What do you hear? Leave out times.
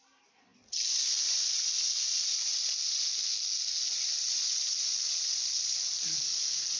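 Chopped onion-leaf stalks dropped into hot oil in a karai, sizzling loudly and steadily.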